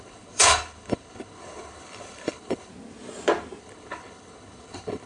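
Metal square handled on the plywood and aluminium-rail jig: one sharp clack about half a second in, a softer knock about three seconds later, then a couple of faint ticks.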